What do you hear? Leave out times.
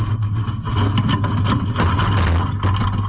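Steady low drone of a fishing vessel's engine, with the steel scallop dredge scraping and knocking and water splashing and gurgling around it.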